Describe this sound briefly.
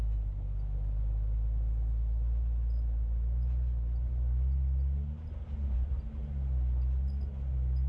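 Off-road 4x4's engine running at low speed on a rough trail, its pitch rising and falling repeatedly as the throttle is worked.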